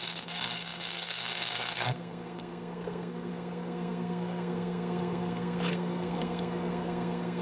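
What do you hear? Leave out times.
Stick welding.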